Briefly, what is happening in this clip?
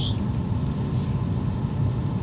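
Steady low rumble of a moving van heard from inside the cabin, with a few scattered sharp little clicks and ticks over it.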